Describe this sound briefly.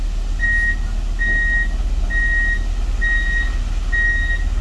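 Water tanker truck reversing, its diesel engine running low and steady.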